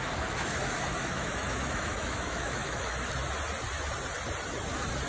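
Steady rushing of water on a flooded street, with a low rumble of traffic moving through the floodwater.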